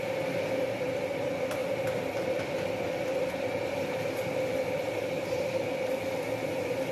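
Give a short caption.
Commercial gas wok burner running at full flame under the wok: a loud, steady roar with a hum in it. A few faint clinks of the ladle against the wok.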